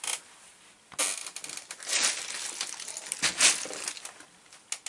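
A clear plastic bag packed with about six and a half pounds of loose LEGO pieces being handled and set down: the plastic crinkles and the bricks shift and clatter inside it. It starts about a second in, with the loudest rustles around two seconds in and again past three and a half.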